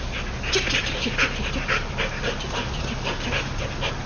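A dog panting quickly and rhythmically, about four breaths a second.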